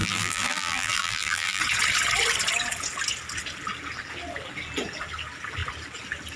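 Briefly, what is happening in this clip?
Water draining out of a Samsung single-tub top-loading washing machine through its drain hose: a steady rush of water with small splashes, marking the drain stage after the wash.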